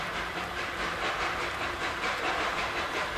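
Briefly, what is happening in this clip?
Gresley A3 three-cylinder steam locomotive Flying Scotsman running with its train.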